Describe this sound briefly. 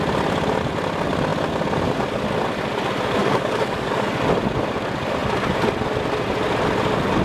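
Ride-on miniature railway locomotive running steadily along the track, heard close up from its front end.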